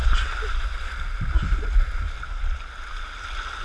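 Water rushing and splashing down a fibreglass water slide under sliding riders, with a heavy low rumble of wind buffeting the microphone.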